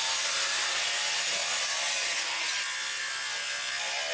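Cordless angle grinders cutting steel square hollow section, heard faintly as a high, even hiss that slowly fades.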